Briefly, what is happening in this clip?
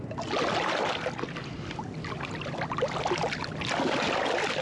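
Large conger eel thrashing at the surface beside a small boat while held by the trace, churning the water in repeated surges of splashing, with water sloshing against the hull between them.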